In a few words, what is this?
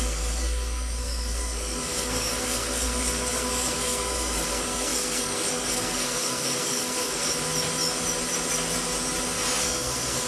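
nail drill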